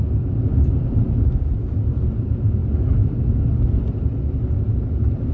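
Steady low rumble inside the passenger cabin of a Mercedes-Benz O-500RSD double-decker coach on the move: engine drone mixed with road noise.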